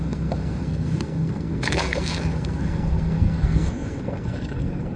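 Cast with a light spinning rod: a brief swish of line leaving the reel about two seconds in. Under it runs a steady low hum that stops near four seconds in.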